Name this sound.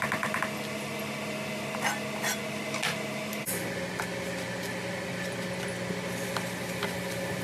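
knife chopping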